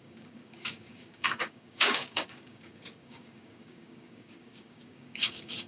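Short knocks and scrapes of painting materials being handled on a tabletop, the loudest a quick cluster about two seconds in. Near the end a brief scuffing as the sheet of gessoed watercolor paper is slid and turned on the table.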